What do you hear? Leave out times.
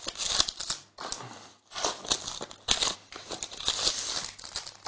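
Foil and plastic trading-card pack wrappers being torn open and crinkled by hand in repeated short bursts.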